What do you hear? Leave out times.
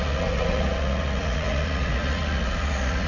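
Mini excavator's diesel engine running steadily while it digs.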